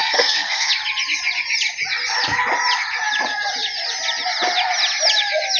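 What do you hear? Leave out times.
Birds calling: dense, quick high chirping throughout.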